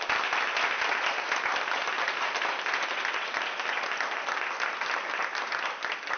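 Audience applauding, a dense stretch of many hands clapping that starts just after the beginning and thins out near the end.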